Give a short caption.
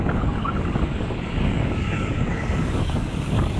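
Wind buffeting the microphone in a steady low rumble.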